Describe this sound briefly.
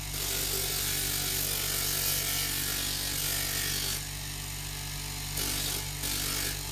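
Electric bench-grinder motor running steadily with an abrasive sanding pad on its disc, a hand-held stone pressed against the spinning pad in spells, each giving a gritty grinding hiss over the motor's hum.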